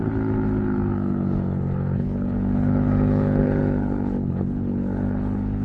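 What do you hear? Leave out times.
KTM 1290 Super Duke R's V-twin engine pulling hard.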